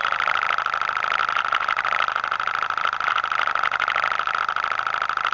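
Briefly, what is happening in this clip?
ATV engine idling steadily while stopped at the roadside, a constant hum.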